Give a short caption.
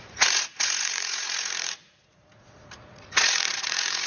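Cordless impact wrench hammering carriage bolts down in about four short runs, with short pauses between them, tightening the axle strap of an air helper spring's lower bracket a little at a time, side to side.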